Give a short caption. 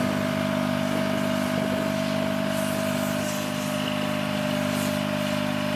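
A machine engine running steadily at constant speed, with a steady whine over it, as the IMT 18026 hydraulic crane is worked.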